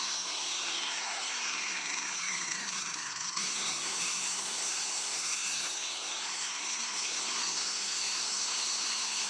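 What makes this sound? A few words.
circular saw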